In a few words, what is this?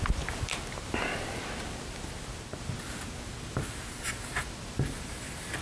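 marker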